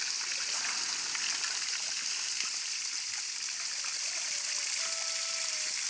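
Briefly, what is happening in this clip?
Water from a hose spraying and splashing onto rocks and wet mud, a steady rushing hiss.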